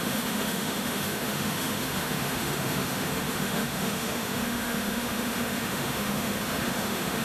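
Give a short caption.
A 30–40 tonne-per-day rice mill production line running: a steady low hum under an even rushing clatter of its motors, fans and milling machines.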